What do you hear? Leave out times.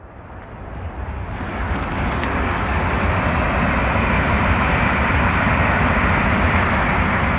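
Tokaido Shinkansen high-speed train passing at speed on the line's viaduct: a loud rushing roar that swells and fades.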